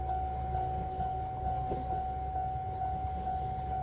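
JR Shikoku 2000-series diesel express railcar rumbling low as it rolls slowly into the station. A level crossing alarm rings steadily over it at just under two beats a second.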